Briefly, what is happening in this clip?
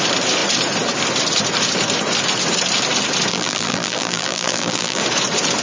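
Heavy rain beating on a vehicle's roof and windscreen, heard from inside the cab as a loud, steady, dense patter.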